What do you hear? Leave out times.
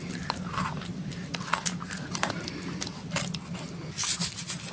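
Chewing and crunching.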